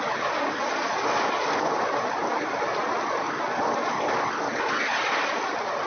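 Kadıoğlu Nutmec 180E walnut peeling machine running with a load of green walnuts churning in its drum as the green hulls are stripped off. It makes a steady, dense rushing rattle.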